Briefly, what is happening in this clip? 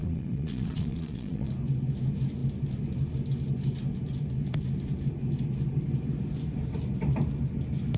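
Intercity train running along the track, heard from inside the carriage.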